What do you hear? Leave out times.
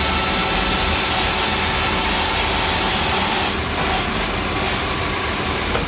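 A horizontal milling machine's disc gear cutter runs steadily as it cuts teeth into a steel spur gear blank under cutting oil.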